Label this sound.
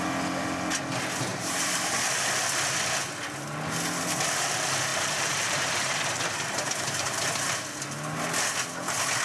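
woodchipper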